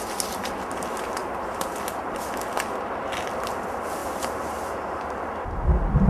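Footsteps on a forest floor of dry pine needles and twigs, with small scattered crackles and snaps over a steady hiss. Near the end a loud low rumble starts.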